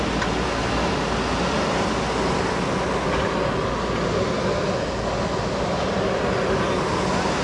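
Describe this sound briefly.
JCB 3DX backhoe loader's diesel engine running steadily while the machine works.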